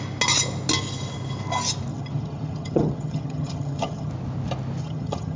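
Metal tongs clinking against a stainless steel pot as pasta is lifted out: a few sharp clanks with a short ring in the first two seconds, then only faint light taps.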